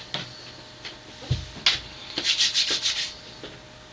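Handling noises: a few light clicks and a soft thump, then a quick run of about seven scratchy rubbing strokes lasting about a second.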